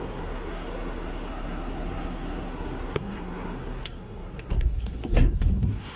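Steady low rumble, a couple of sharp clicks after about three seconds, then loud low thumps and rubbing in the last second and a half as a handheld phone's microphone is jostled.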